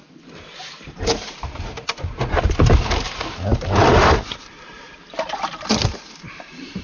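Water and gravel concentrate being rinsed out of a gold dredge's sluice box riffles into a plastic tub: irregular splashing and trickling, with a few knocks from the box being handled. It is loudest from about two and a half to four seconds in.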